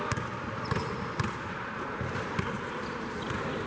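Basketball bouncing on a gym floor during play: a few sharp bounces, irregularly spaced, over the steady background noise of the game.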